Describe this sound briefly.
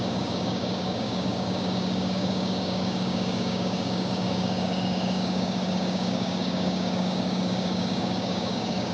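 Cabin drone of a Cirrus SR22's six-cylinder piston engine and propeller in flight, throttled back to about 1,800 rpm and under a third of rated power.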